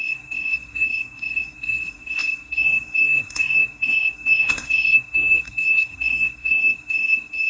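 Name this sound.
buzzer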